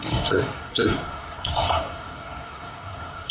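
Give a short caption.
Computer mouse clicking: about ten short, sharp clicks in irregular bunches over a quiet room background, as geometry is picked in CAD software.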